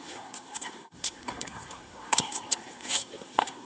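Tennis rally on an outdoor hard court: several sharp pops of racquet strings hitting the ball and the ball bouncing, with scuffing footsteps, after a brief break in the sound about a second in.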